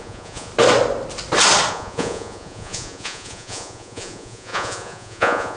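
Handling noise from drywall work: about eight short, irregularly spaced scrapes and knocks of a steel taping knife, mud pan and stepladder.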